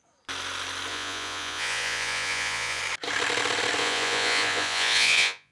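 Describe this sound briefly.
Reciprocating saw with a metal-cutting blade cutting into the braided steel bead of a car tire on an aluminium rim.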